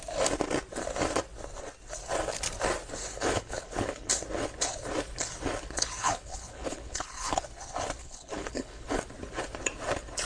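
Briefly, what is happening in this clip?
Person biting and chewing chunks of frosty purple flavoured ice, a dense run of crisp crunches.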